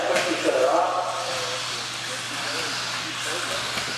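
1/10-scale electric RC buggies with 17.5-turn brushless motors racing on an indoor dirt track, heard as a steady hissing whine of motors and tyres. Voices talk over it in the first second.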